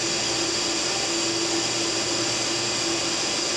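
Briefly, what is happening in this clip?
Lift-start DC TIG welding arc on 3 mm stainless steel plate at 100 amps, powered by a Daesung MIG-120SE inverter welder with argon shielding: a steady hiss with a faint hum, burning as a stable arc.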